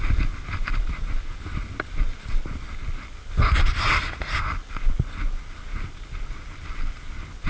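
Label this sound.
footsteps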